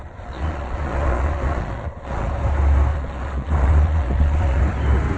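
Vehicle engine running with a steady low rumble, with road traffic noise around it.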